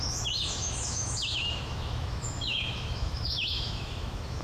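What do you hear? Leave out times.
A chorus of many songbirds chirping and singing without pause: short, quick high notes overlapping one another, over a steady low rumble.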